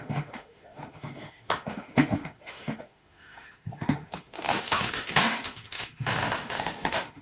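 Packing tape on a cardboard box being scored with a small blade, short scratchy clicks, then a shipping label pouch and tape peeled off the cardboard in two longer tearing, crinkling rasps near the end.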